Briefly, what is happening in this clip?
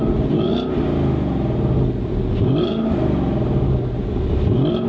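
Ford Mustang GT's V8 exhaust, with a Cobra Sport H-pipe centre section in place of the resonators, being revved over and over from idle.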